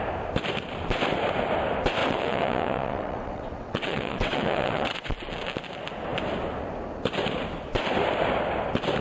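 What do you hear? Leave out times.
Rizer 'Applause' consumer aerial repeater cake firing shot after shot.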